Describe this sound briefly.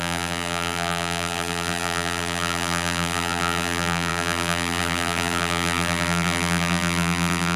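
Kubota DC70G combine harvester's diesel engine running steadily as the machine drives on its tracks across a harvested rice paddy.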